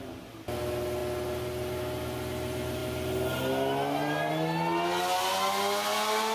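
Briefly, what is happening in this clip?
Supercharged Infiniti G35's 3.5-litre V6 revving under load on a chassis dyno.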